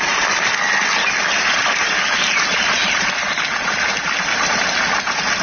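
Stream of water from a pump-fed hose pouring into a water-filled concrete basin, a steady splashing gush.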